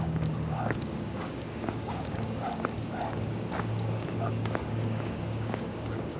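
Walker's footsteps on a concrete sidewalk, soft thuds about one and a half a second, with light sharp clicks and ticks over them. A passing car's engine hum fades out in the first moment.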